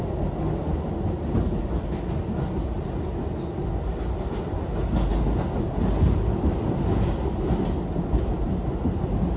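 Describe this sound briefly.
R62A subway train running on the Lexington Avenue line.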